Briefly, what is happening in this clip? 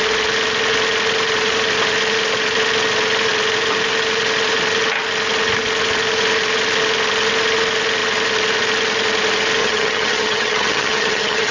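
Toyota RAV4's 2.0-litre four-cylinder petrol engine idling steadily while warm, heard from underneath the car, with a steady hum throughout.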